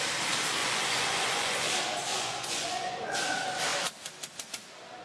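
A loud, steady rushing noise with a few faint voices, cut off suddenly about three and a half seconds in. A quick string of sharp airsoft gun shots follows, about five a second.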